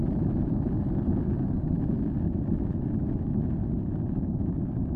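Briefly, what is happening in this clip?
Steady low rumbling roar from an erupting fissure volcano's vents, picked up by an outdoor microphone, even throughout with no separate bangs or pops.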